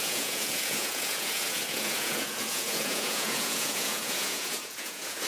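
Plastic wrapping crinkling and rustling continuously as it is pulled open and handled, easing a little near the end.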